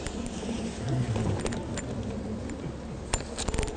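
Rummaging through a bag on the floor: faint rustling and handling noise, with a quick cluster of clicks and knocks near the end.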